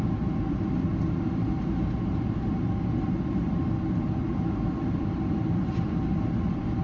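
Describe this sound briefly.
Steady cabin noise of a Boeing 767-300ER in flight, heard from a window seat over the wing: a deep, even rumble of engines and airflow, with two steady tones from the engines running through it.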